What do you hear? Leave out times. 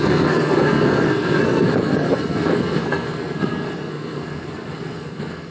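B-17 Flying Fortress's four Wright R-1820 Cyclone radial engines running steadily as the bomber taxis on the apron.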